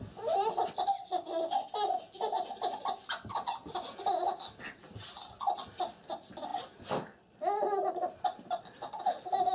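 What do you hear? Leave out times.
A baby laughing hard in repeated high pitched bursts.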